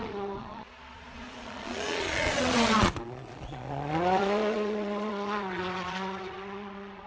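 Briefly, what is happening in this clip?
Citroën C3 WRC rally car's 1.6-litre turbocharged four-cylinder engine at full throttle, its note rising and falling sharply through fast gear changes as it speeds by and fades away.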